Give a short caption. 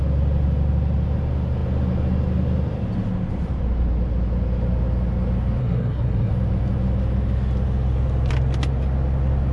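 Scania truck's diesel engine running steadily while driving, heard inside the cab.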